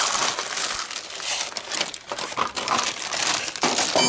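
Plastic bag crinkling and a plastic parts box rattling as hands sort small steel bolts and washers, with light metal clinks; about four seconds in, one part clinks sharply and rings briefly.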